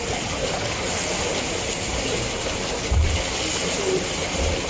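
Water running and sloshing in a polar bear enclosure pool, a steady wash of noise, with one dull low thump about three seconds in.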